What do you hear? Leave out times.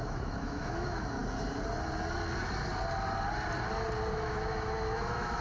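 Jr Sprint race car engine running hard, heard from inside the cockpit over a heavy rumble, its pitch dipping and rising again a few times as the car slows into the turns and accelerates out.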